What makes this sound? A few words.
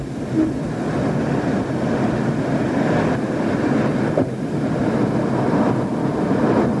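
jet fighter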